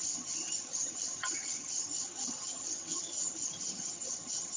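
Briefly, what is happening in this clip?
Steady high-pitched insect chorus with a fast pulsing shimmer. Over it come a few sharp clacks of green bamboo poles being handled and knocked together.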